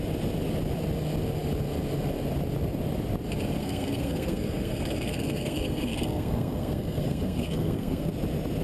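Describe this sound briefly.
Open-wheel Formula race car's engine running hard at speed, heard from a camera mounted on the car, its pitch rising and falling with throttle and gear changes, under heavy wind rumble on the microphone.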